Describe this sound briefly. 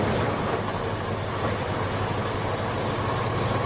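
Semi truck's diesel engine running under way, heard from inside the cab along with tyre and road noise. The low drone steps in pitch a few times, and a faint whine rises as the truck gathers speed.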